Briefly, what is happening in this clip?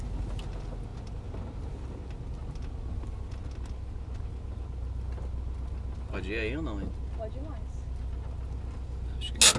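A vehicle driving on a rough gravel dirt road: a continuous low rumble from the engine and tyres, broken by sharp knocks and rattles from the uneven surface.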